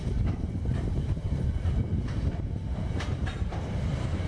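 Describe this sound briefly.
Freight train wagons rolling past at close range, a loud steady running noise of steel wheels on rail, with repeated clicks as the wheels cross rail joints.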